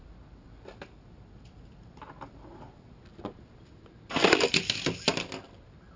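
Handling noise from plastic toy-track parts and the camera: a few scattered sharp clicks, then a burst of rapid plastic clattering about four seconds in that lasts over a second.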